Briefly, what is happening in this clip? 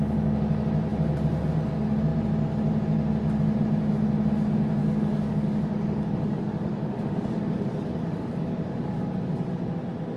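Wright Solar-bodied Scania single-deck bus heard from inside the passenger cabin, its engine and driveline running under load.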